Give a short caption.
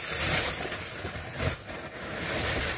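Clear plastic bag crinkling and rustling as it is handled.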